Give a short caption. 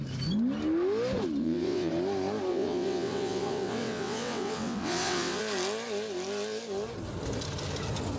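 Off-road race buggy engines revving hard as several cars pass in turn, the pitch climbing and dropping again and again with throttle and gear changes.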